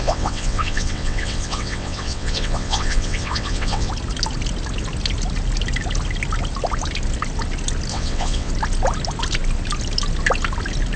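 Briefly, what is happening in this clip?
Running water trickling steadily, dotted with many small drips and splashes.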